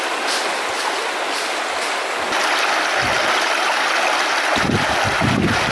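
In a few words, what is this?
creek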